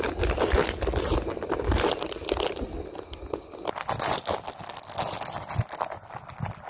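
Irregular crinkling and rustling with small clicks from crinkly plastic and fishing tackle being handled close to the microphone, typical of re-rigging a lure after the bait was lost.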